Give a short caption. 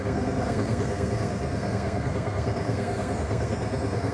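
Steady hiss of a gravity-feed paint spray gun blowing paint onto a car panel, over a steady machine hum from the compressed-air supply.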